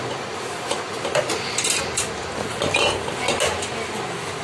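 Refrigerator compressor being handled and set onto its mounts in the fridge body: a handful of sharp metallic clinks and knocks, the loudest about three seconds in.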